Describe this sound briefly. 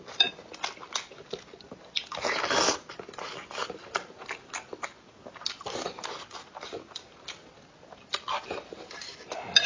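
Close-up eating: chewing and repeated slurping of noodles and broth.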